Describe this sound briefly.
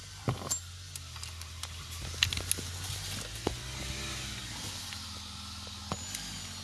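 A steady low engine drone runs throughout. Over it come a few sharp clicks and knocks of handling plastic door trim and tools.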